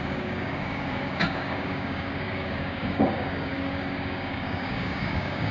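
A diesel engine on the demolition site running steadily at idle, with a brief knock about one and a half seconds in.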